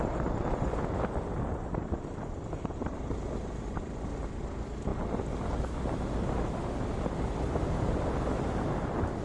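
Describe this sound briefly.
Motorcycle running along a road with wind rushing over the microphone.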